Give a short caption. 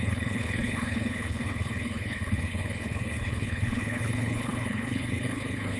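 ATV engine running steadily as the quad rides a dirt trail.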